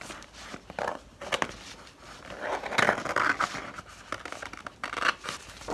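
Scissors cutting out stickers from a sheet of sticker paper: irregular snips with the paper rustling as it is turned, busiest about halfway through and again near the end.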